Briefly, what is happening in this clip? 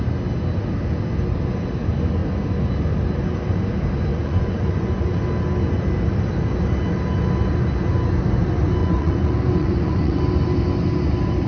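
JR Freight EH200 electric locomotive with a steady running whir as it stands at the head of its tank-car train. In the later part it starts to pull away, and the noise grows slightly louder with a thin steady whine.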